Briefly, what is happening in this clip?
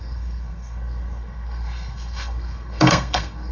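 A felt whiteboard eraser knocking against a dry-erase board several times as it is picked up and set on the board.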